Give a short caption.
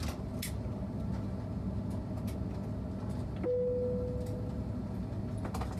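Airbus A330-200 cabin by the wing: the steady drone of its Pratt & Whitney PW4000 engines at idle as the airliner taxis slowly and comes to a stop.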